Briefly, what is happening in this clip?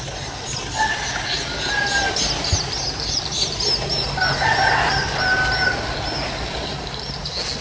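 Poultry clucking and calling on and off, short pitched calls scattered throughout, over a steady high-pitched buzz.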